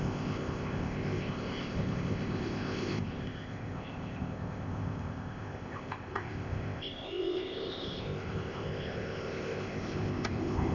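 Steady traffic noise that drops a little about three seconds in, with a brief higher tone, like a horn, about seven seconds in.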